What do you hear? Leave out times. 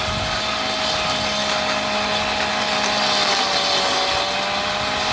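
Ambrogio L50 robotic lawnmower running across grass with its electric blade motor on.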